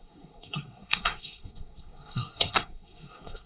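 Several faint, separate clicks from a computer mouse and keyboard as a name is copied and pasted into the fields of a web form.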